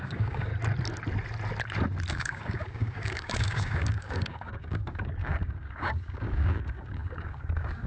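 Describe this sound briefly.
Surf water sloshing and splashing around a waterproof action camera at the surface, with sharp splashes over a heavy low rumble.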